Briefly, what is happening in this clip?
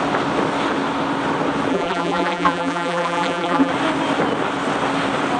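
Wind buffeting the microphone on the open deck of a moving harbour ferry, over the rush of water along the hull.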